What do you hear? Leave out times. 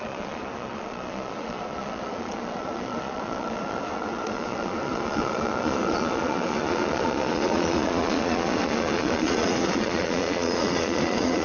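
Korail Nuriro electric multiple unit approaching and passing.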